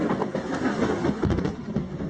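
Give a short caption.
Heavy rain falling in a severe thunderstorm: a loud, dense, uneven patter of many drops striking hard surfaces.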